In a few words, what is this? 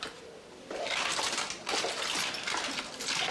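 handbag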